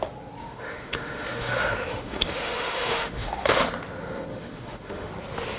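Breathing and mouth noises close to the microphone, with a few sharp clicks, from a man working at a dried maize cob held to his lips.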